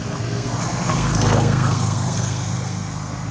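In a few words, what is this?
vehicle engine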